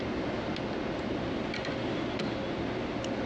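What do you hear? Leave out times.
Sharp, irregular clicks, about six of them, as the drive-roll pressure arms of a RobustFeed U82 wire feeder are swung down and handled, over a steady background hum.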